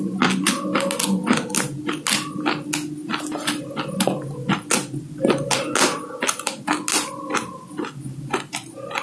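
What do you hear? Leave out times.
Close-up crunching and chewing of hard, dry clay chunks bitten from a piece held at the mouth.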